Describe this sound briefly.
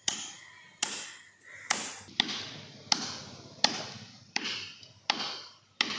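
Steady chopping into the trunk of a dry coconut palm with a hand-held blade.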